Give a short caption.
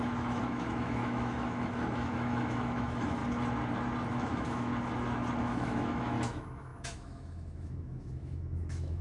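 Commercial planetary stand mixer running steadily with a constant motor hum while it mixes ensaymada dough in its steel bowl.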